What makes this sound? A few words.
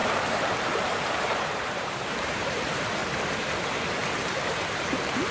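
stream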